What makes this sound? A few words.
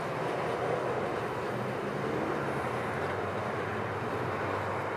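RC crawler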